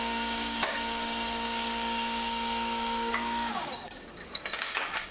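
Powered shop press motor running with a steady pitched hum while a bushing driver presses new bushings into MGB rocker arms; the pitch dips briefly about half a second in, then the motor winds down around three and a half seconds in. A few light metal clinks follow.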